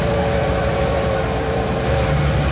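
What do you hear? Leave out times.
Tractor diesel engine running steadily at high throttle under heavy load, straining in a tractor tug-of-war (tochan).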